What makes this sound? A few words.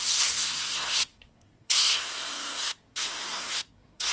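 spray gun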